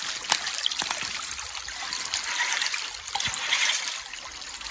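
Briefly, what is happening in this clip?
Shallow creek water trickling and splashing around a radio-controlled rock-crawler truck as it drives through the stream and over rocks.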